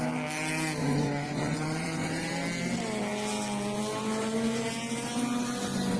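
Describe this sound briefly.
Racing car engines revving hard, their pitch climbing and dropping again and again as the cars accelerate along the course, with a hiss of tyre noise in places.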